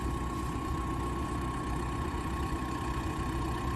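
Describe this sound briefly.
Tractor engine running, heard in several abruptly cut segments.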